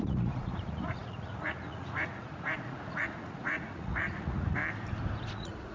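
Hen mallard quacking: a series of about eight short quacks at about two a second. A brief low rumble comes first.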